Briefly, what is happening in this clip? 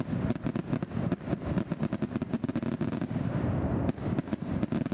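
Daytime fireworks barrage: a rapid, unbroken volley of bangs and crackling from shells bursting overhead.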